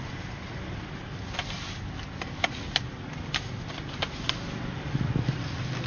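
Clear plastic takeaway food boxes being handled and snapped on a steel cart counter: several sharp plastic clicks, scattered and irregular, over a steady low background rumble.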